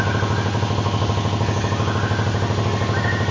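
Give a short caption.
A machine running steadily under load: a low, even hum with a fast regular pulse and no change in speed.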